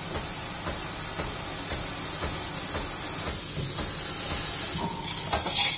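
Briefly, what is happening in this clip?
Sage Barista Express steam wand hissing into a stainless milk jug as milk is steamed.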